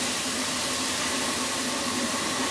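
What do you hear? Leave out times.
Chopped vegetables stir-fried in a wok over a high gas flame: steady sizzling.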